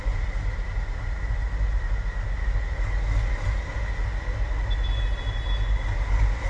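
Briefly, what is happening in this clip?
Two coupled ALCO WDM-3A diesel locomotives, each with a 16-cylinder ALCO 251 engine, pulling a passenger train out under power. There is a deep engine rumble with a steady high whine, and it grows louder as they draw near.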